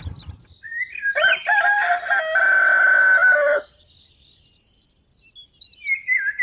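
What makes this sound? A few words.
rooster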